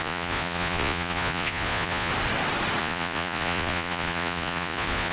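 Steady, even rushing of running water, with a couple of faint ticks about a half and one and a half seconds in.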